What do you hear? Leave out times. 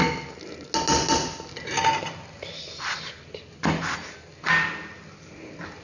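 Metal utensil clinking and scraping in an aluminium cooking pot.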